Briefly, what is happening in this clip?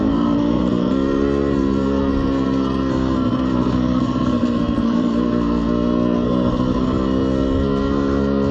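Two-stroke KTM enduro dirt bike engine under way on a trail.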